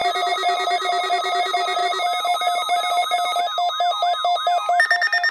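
Several NOAA weather alert radios, a Midland Public Alert receiver among them, sounding their alert alarms for a Required Weekly Test. The beeping and quick repeated chirps overlap, with about six beeps a second. A lower tone drops out partway through, and a higher-pitched beep joins near the end.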